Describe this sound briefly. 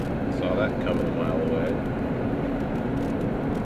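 Steady road and engine noise inside a moving car's cabin.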